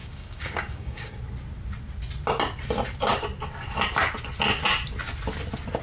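Irregular metallic clinks and clacks of steel suspension parts and tools being handled while a car strut and its coil spring are assembled, sparse at first and coming thick from about two seconds in.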